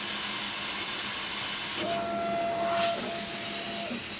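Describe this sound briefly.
Laser cutter's air assist and extraction running: a loud, steady hiss over a low hum.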